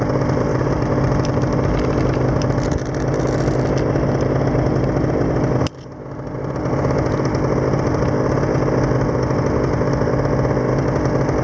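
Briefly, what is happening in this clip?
Paramotor engine and propeller running at steady high power.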